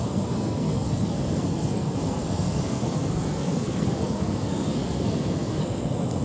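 Pacific storm surf breaking heavily on rocks and shore, a continuous, steady noise of waves, with wind buffeting the microphone.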